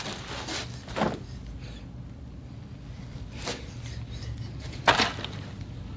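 Metal hand tools being handled at a tap set in a threaded hole: a few scattered clicks and knocks, the sharpest a little past four and a half seconds in, over a low steady hum.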